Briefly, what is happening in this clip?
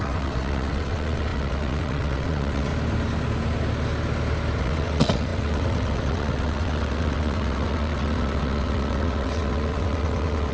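Cat CS11 GC soil compactor's diesel engine idling steadily.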